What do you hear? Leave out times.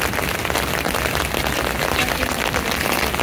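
Steady rain falling, with many separate drops hitting close by.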